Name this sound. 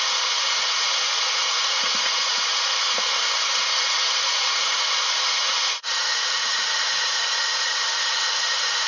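hiss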